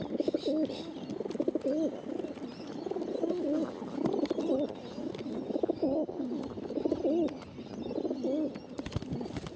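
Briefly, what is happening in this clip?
Several rock pigeons cooing at close range, their throaty, warbling coos overlapping one another without a break.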